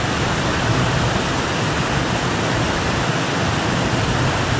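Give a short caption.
Small waterfall pouring over rocks: a steady, even rush of falling water with no change in level.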